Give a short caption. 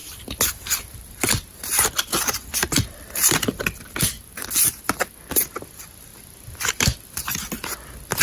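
A stack of baseball cards flipped through by hand, one card at a time: short, irregular flicks and slides of card stock.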